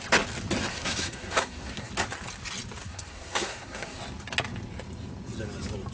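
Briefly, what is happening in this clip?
A man talking indistinctly, buried under wind buffeting on the microphone, with frequent sharp gust pops and handling knocks.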